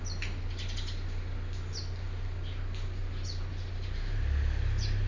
永鎮廟, 壯圍鄉永鎮村 - In the temple
In the temple, Rainy weather, Traffic Sound
Sony PCM D50+ Soundman OKM II
Yilan County, Taiwan, 22 July 2014, ~10:00